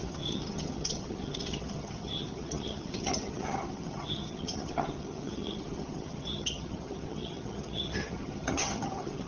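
A perforated steel skimmer clinking and scraping against an aluminium kadai as fried chicken cutlets are scooped out of the oil, a few scattered light taps, the clearest about eight and a half seconds in.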